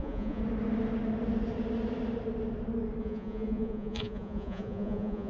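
A motor engine drones steadily, its pitch dropping slightly under half a second in, over wind rumble on the microphone; a few sharp clicks come about four seconds in.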